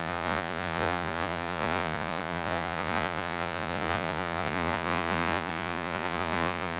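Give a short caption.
Steady, even rushing noise with no distinct sounds in it.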